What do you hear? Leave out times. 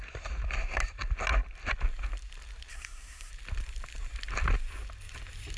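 Skis running over snow, with wind buffeting the microphone of a camera held out on a pole.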